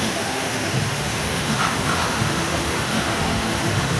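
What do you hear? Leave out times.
Small motor scooter's engine running as it rides past, over a steady hiss of rushing water.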